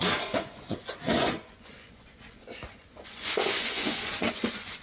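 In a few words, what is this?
handling noise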